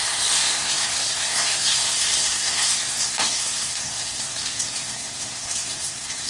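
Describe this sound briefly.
Hot cooking oil in a wok sizzling as raw turon (banana and jackfruit spring rolls) fry.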